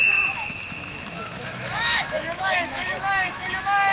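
A referee's whistle blown in one steady high note for nearly two seconds, followed by spectators shouting.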